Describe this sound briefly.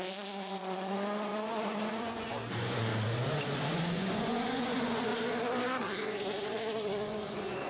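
WRC Rally1 cars' 1.6-litre turbocharged four-cylinder engines running hard on a gravel stage, the engine note shifting from car to car.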